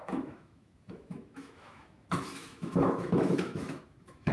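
Small cardboard boxes being nosed and knocked about on a hard concrete floor by a dog searching them: a few light taps at first, then a louder run of scraping and clattering about two to four seconds in.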